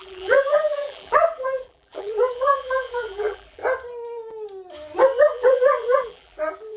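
Dog making a string of long, wavering howl-like whines, about six in a row, several sliding down in pitch at their ends.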